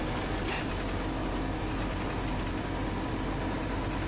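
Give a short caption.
Scania CN280UB city bus under way, heard from inside the passenger cabin: a steady engine and drivetrain drone with road noise.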